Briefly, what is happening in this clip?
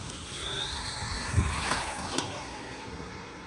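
ARRMA Mojave 4S RC truck's brushless electric motor whining in repeated bursts of throttle, the pitch rising steeply each time, about four passes in all, over the hiss of its tyres sliding on asphalt.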